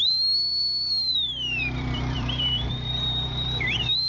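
A high, clear whistle that shoots up sharply, holds, then slides down over about two seconds; it wavers briefly and then rises and falls again near the end.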